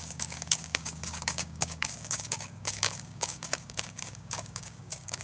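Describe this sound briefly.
Hoofbeats of a gaited horse moving at a quick, even gait on a dirt and gravel track.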